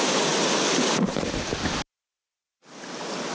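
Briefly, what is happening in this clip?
Steady rush of river rapids.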